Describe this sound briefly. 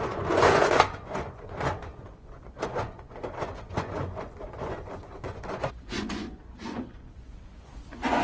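Hands working with hard objects: irregular rubbing and scraping with short sharp knocks and clatters.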